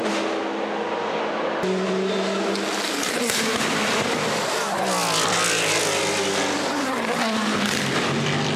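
Gibson GL458 4.5-litre V8 of the Vanwall Vandervell 680 Le Mans Hypercar running at racing speed, with another prototype's engine mixed in. The engine note falls in pitch through the middle and rises again near the end.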